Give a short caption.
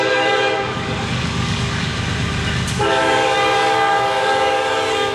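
Union Pacific diesel locomotive's air horn sounding five blasts for the grade crossing.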